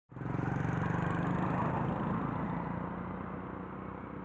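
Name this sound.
engine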